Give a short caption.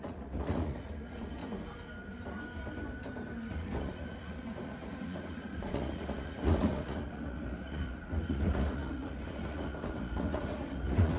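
Randen (Keifuku Electric Railroad) tram heard from inside the car as it pulls away and runs along the track, with a steady running noise and a faint whine. Its wheels knock over rail joints and points.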